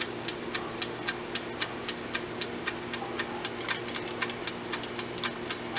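Aroma ABT-106 rotisserie grill running, with its wind-up timer ticking evenly several times a second over the low steady hum of the motor that turns the skewers. The ticking means the timer is counting down from the 20 minutes just set.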